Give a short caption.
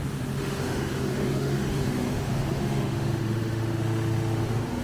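Pilot boat's engines running close by, their pitch shifting a little as it comes in toward the ship, over rough wind noise.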